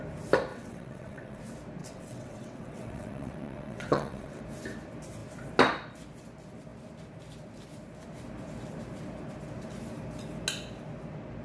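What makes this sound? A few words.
spoon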